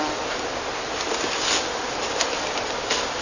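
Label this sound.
insect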